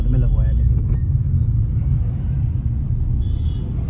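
Steady low rumble of engine and tyre noise inside the cabin of a manual petrol Maruti Brezza on the move, with the 1.5-litre four-cylinder petrol engine running under way.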